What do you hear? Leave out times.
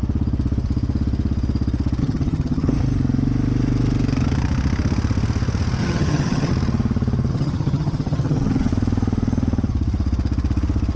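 A sport ATV's engine running at low trail speed close to the microphone, its note rising and falling a few times with the throttle.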